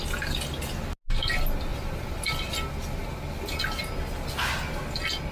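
Chili juice dripping and trickling through a fine mesh strainer into a stainless steel pot, in irregular small drips and splashes.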